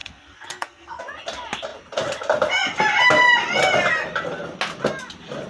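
A rooster crowing once, a single long call of about two seconds starting about one and a half seconds in, over scattered faint clicks.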